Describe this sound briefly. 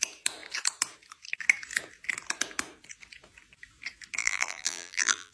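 A cat chewing and smacking its mouth close to the microphone: quick wet clicks in bursts.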